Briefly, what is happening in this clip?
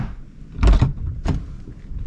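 A series of dull thunks and knocks with lighter clicks between them.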